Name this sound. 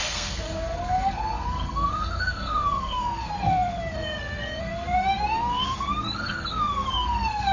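siren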